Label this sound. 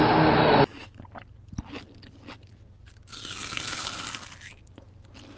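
cat grooming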